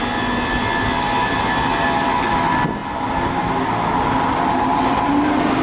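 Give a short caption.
Munich S-Bahn class 423 electric train pulling out of the platform: the electric whine of its traction drive rises in pitch and gets louder as the train gathers speed, over the rumble of its wheels on the rails.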